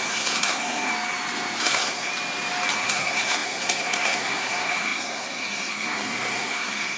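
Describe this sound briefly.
Vacuum cleaner running steadily with a high motor whine as it sucks up crunchy grit, which crackles and rattles through it in several short spells.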